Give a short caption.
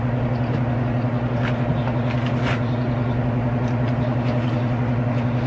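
A steady low hum, with faint scattered clicks of close-miked chewing and a napkin being handled.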